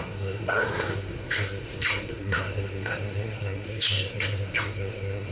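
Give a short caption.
Baby monkey feeding: a run of short, sharp smacking clicks.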